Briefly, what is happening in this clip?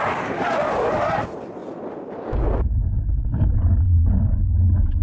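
Car driving at speed on a test track, heard from inside the cabin.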